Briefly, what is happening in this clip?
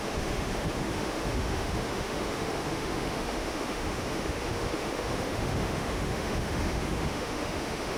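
Rain falling steadily: an even rushing hiss with no breaks.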